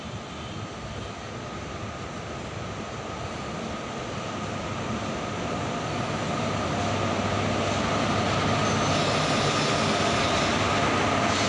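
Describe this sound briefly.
Indian Railways goods train running past the platform, hauled by two electric locomotives.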